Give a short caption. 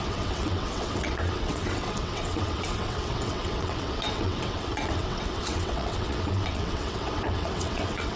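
Wooden spatula stirring a thick jackfruit and coconut curry in a pressure cooker pot, with scattered scrapes and taps against the pot.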